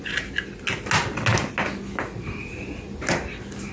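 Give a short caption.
A plastic cup and its snap-on lid clicking and knocking as they are handled and the lid is fitted: a handful of separate sharp clicks.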